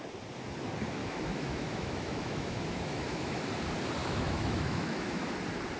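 Sea surf on the shore: a wave swells in over a few seconds, building to a peak and easing off near the end.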